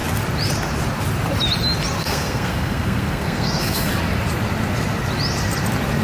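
A bird calling in the background, a short call that rises and falls, repeated every second or two over a steady low outdoor rumble.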